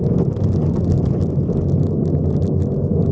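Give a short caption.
Inside the cabin of a Subaru rally car: its flat-four engine running under load, with steady road rumble and an intermittent crackle of gravel under the tyres as the car drives a wet gravel stage. The engine pitch rises and falls with the throttle.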